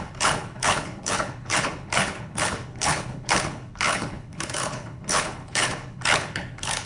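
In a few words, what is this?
ratchet wrench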